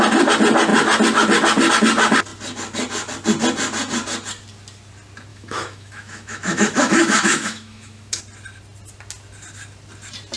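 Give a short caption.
Fine-toothed hand saw cutting through a small wooden block flush with a pine surface in rapid back-and-forth strokes.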